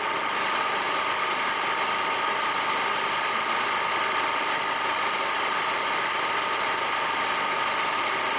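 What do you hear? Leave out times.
Film projector running: a steady mechanical whirr with a constant high whine and a faint rapid clatter from the film transport.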